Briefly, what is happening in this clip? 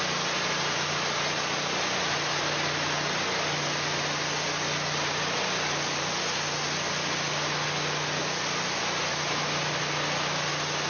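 High-pressure water spray from a long wand hissing steadily against a tiled wall, over the steady hum of an engine-driven pump.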